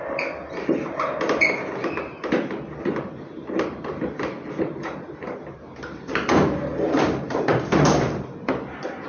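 Screwdriver clicking and scraping against the plastic control panel of an LG top-load washing machine as its screws are taken out: a run of irregular small knocks and scrapes, busiest and loudest about six and a half to seven and a half seconds in.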